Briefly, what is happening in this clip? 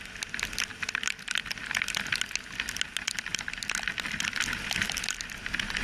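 Heavy rain striking a GoPro Hero3 in its waterproof housing on a moving motorcycle: a dense, steady crackle of drop hits.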